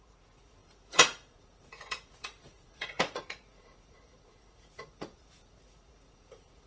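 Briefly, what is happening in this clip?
Metal utensil clinking and scraping against a glass loaf pan, prying out bread that has stuck to it. A string of sharp clinks.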